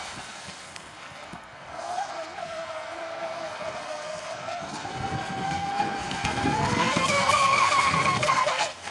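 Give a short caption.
RC catamaran speedboat's motor whining at speed as it skims across the water.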